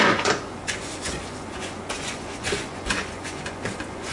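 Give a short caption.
Irregular taps, knocks and clatter of hands at work on a kitchen counter: a knife and wooden cutting board, and a plastic tray and steel bowls handled and set down while raw chicken is sorted.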